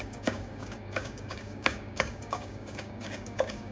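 A pestle pounding a sticky mixture of minced beef, garlic and sticky rice in a mortar: about six dull strikes at uneven intervals. The mixture is being pounded until it turns sticky and stops clinging to the mortar and pestle.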